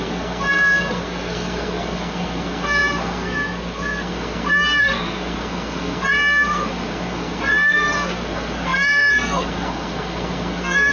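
A pale, point-coloured house cat meowing repeatedly, about seven short meows a second or two apart, over a steady low hum.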